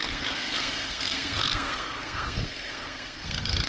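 Engine of a 1989 Yamaha Moto-4 250 ATV running at low speed as it rolls across a lot, a low, uneven rumble.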